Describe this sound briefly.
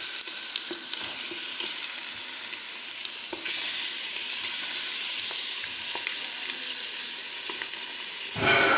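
Chicken pieces sizzling in oil and ground masala in a pressure cooker pot, stirred with a steel spoon that clicks and scrapes against the pot.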